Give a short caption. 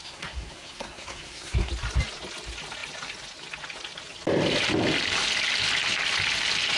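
Breaded chicken schnitzel deep-frying in hot oil in a pot.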